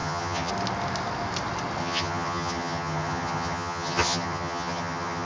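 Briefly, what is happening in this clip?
Small paint roller working wet bitumen blacking onto a steel narrowboat hull: a faint, sticky crackle of many small irregular clicks and squishes as the roller passes back and forth.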